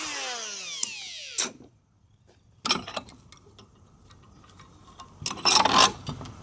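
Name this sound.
die grinder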